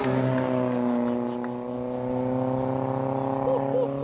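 A car engine running at steady revs, an even drone that drops slightly in pitch during the first second and then holds.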